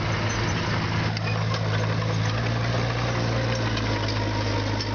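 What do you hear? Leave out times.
Bulldozer's diesel engine running steadily.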